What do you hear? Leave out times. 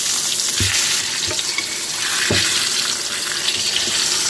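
Ribeye steak sizzling in butter in a frying pan, a steady frying hiss.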